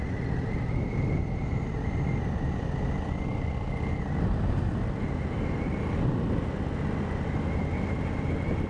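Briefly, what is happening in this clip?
Cruiser motorcycle's engine running steadily at road speed, heard from the bike itself, with its note drifting gently up and down through the bends, mixed with the rush of wind and road noise.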